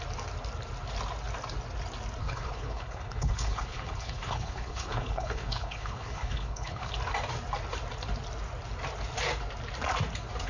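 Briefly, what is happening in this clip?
Wet stirring sounds of spaghetti, chicken and creamy sauce being mixed in a stainless steel bowl, with scattered sharp knocks of the utensil against the bowl.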